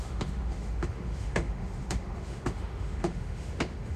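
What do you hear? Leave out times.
Footsteps on hard stone steps and floor tiles.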